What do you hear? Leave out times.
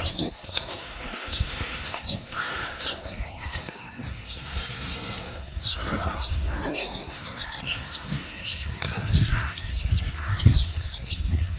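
Small birds chirping outdoors: quick runs of short, high, falling chirps, with single chirps in between.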